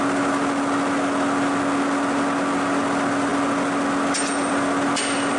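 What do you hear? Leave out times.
Laimet 120 circular sawmill blade running and sawing through logs, a loud continuous rasp of the cut.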